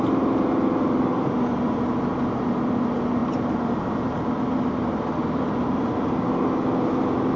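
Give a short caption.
A vehicle's engine running steadily as it drives along a wet dirt road, heard from inside the cab, its note shifting up and down with the throttle.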